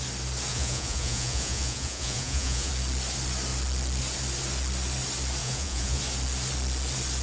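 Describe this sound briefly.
Steady loud machine noise of an automated assembly line for rapid diagnostic test devices running: a deep buzzing hum under an even hiss.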